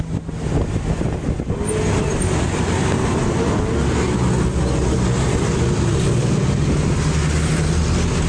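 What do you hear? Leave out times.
A tuk-tuk's small engine running steadily while it drives through city traffic, heard from inside its open passenger cab, with road and wind noise.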